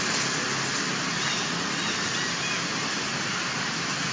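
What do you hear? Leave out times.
Steady outdoor background noise: an even hiss with no distinct calls or knocks.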